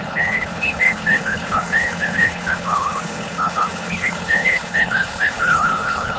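A whistled tune of short notes at changing pitches, several a second, some of them warbling, over a steady low engine hum.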